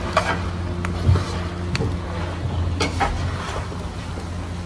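Metal spatula scraping and clinking against a wok as chicken wings are stirred, several short scrapes and knocks over a steady low hum.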